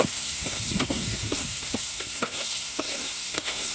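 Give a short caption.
Onion and spice pastes frying in hot mustard oil in a kadai, sizzling steadily while being stirred, with irregular scraping clicks of the stirrer against the pan. This is the masala being fried before water is added.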